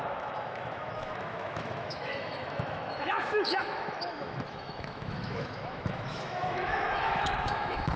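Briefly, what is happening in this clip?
Volleyball rally on a gym court: sharp smacks of hands on the ball.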